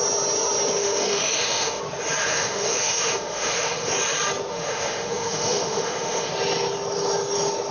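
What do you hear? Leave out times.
Compass Warp 360 electric RC helicopter's motor and rotor spun up, making a steady whine while it lifts off and hovers low.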